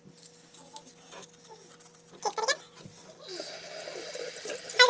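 A bathroom sink tap is turned on about three and a half seconds in, and water runs steadily into the basin. A toddler makes short vocal sounds twice, once before the water starts and once while it runs.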